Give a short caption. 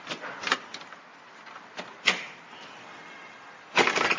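Decorative trim cover being worked loose from a vehicle's interior roll-bar upright by hand.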